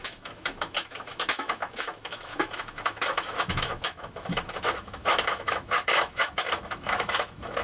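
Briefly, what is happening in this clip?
Electrical wires being handled inside a metal breaker panel.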